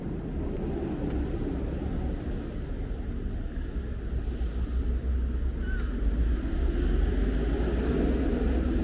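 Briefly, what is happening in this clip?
Street traffic noise: a steady low rumble of buses and cars on the road beside the sidewalk, slowly growing louder.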